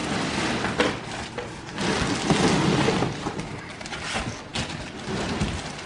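Cardboard packaging scraping and sliding as an insert is pulled up out of a shipping box, with plastic wrap crinkling and a few light knocks. The rustling is loudest about two seconds in.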